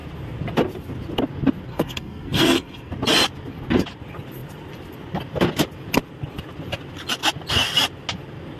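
Irregular clicks, knocks and short scrapes of hands handling an audio mixer's casing and circuit boards as the mixer is opened up.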